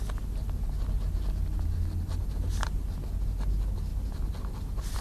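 Ballpoint pen writing on a sheet of paper: faint, quick scratching strokes, with a low steady hum underneath.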